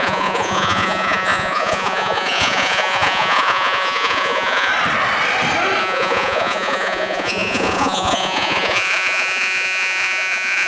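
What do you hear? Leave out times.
Basketball being dribbled on a hardwood gym floor in a large, echoing hall, with players and spectators shouting.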